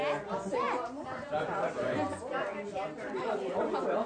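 Several people talking over one another in indistinct chatter.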